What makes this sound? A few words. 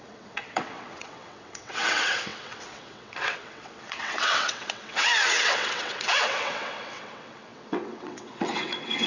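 electric drill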